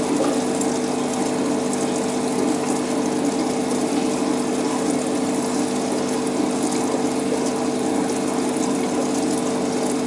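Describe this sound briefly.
Aquarium pump running with a steady hum and a constant sound of moving water, with a few faint ticks.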